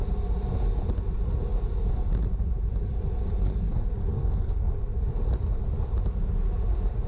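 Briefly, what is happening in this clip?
Wind rushing over a GoPro microphone on a bicycle at racing speed.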